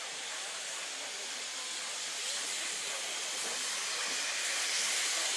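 Steam locomotive 47406, an LMS Fowler 3F 'Jinty' tank engine, hissing steam as it draws nearer, the hiss growing steadily louder.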